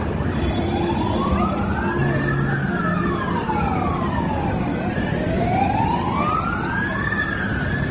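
Fire engine siren on wail, rising and falling slowly, one cycle about every four seconds, each sweep doubled by a second one trailing just behind, over the low hum of idling traffic.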